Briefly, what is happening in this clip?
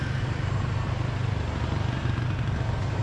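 Motorbike engine running steadily at cruising speed, heard from the pillion seat, with the road noise of surrounding scooters and cars in city traffic.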